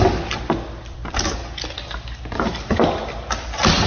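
Cardboard shipping box being opened: tape cut and the flaps pulled apart. Scattered scrapes and taps, with a sharp click about three and a half seconds in.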